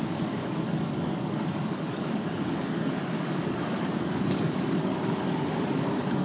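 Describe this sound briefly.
Steady engine and tyre noise heard inside the cab of a VW T5 Transporter van on the move.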